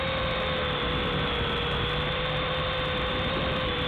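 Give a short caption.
Small remote-control toy helicopter flying, its electric motor and rotors giving a loud, steady whine that wavers slightly in pitch over a whirring rush.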